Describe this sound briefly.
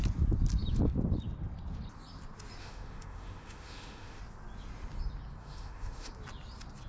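A cordless impact driver drives screws through cable cleats into a pebbledash-rendered wall.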